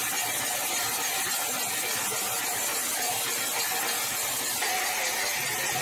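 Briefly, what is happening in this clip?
Horizontal band sawmill blade running through a large log, a steady mechanical hiss and whine with no break.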